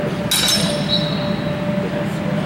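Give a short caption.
Steel longsword blades clashing in a fencing bout.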